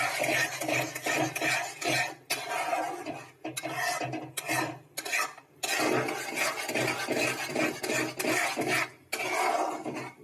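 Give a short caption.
Flat metal spatula scraping and stirring thick gram-flour and buttermilk batter around a metal kadai, in quick, irregular strokes with brief pauses. The batter is being cooked down until it thickens.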